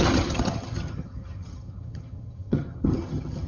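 Plastic bags of shredded cheese crinkling briefly as they are put down, followed by a couple of light knocks of groceries being handled.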